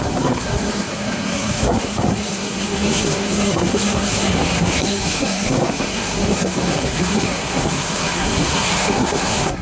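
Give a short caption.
Claas Jaguar 850 forage harvester and the tractors hauling alongside it running steadily while harvesting heavy grass silage.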